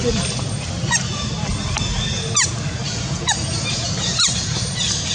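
A run of short, high animal calls, each falling steeply in pitch, repeated about once a second, over a steady low background hum.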